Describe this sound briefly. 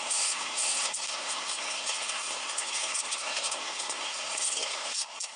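Quick clicks, taps and clinks of screwdrivers working on a CD player's disc-drive mechanism, with small plastic and metal parts being pried and set down.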